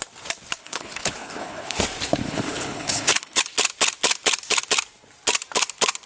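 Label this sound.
airsoft pistol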